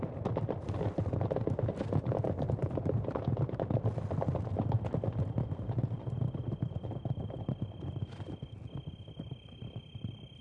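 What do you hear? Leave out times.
Many horses' hooves pounding as a herd gallops, the hoofbeats slowly fading.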